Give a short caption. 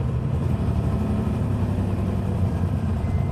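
Inside the cabin of a 2001 MCI D4000 coach, its Detroit Diesel Series 60 engine pulls hard with a high whine rising with engine speed.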